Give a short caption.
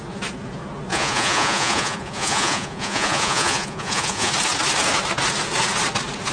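Plastic bubble wrap being handled and pulled off a parcel.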